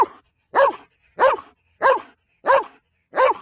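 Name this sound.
dog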